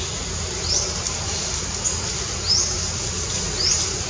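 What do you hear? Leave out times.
Forest ambience: short high chirps, each falling in pitch, repeat irregularly throughout, over a steady high insect drone and a low rumble.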